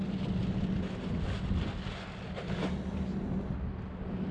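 Wind rumbling on the microphone over a steady low hum, with a few faint ticks.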